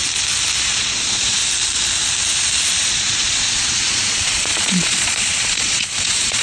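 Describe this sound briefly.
Beef short ribs and green onions sizzling in a hot carbon steel frying pan, with soy sauce just poured over the onions.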